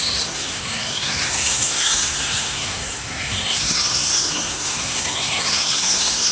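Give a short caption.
Electric radio-controlled race cars lapping a circuit.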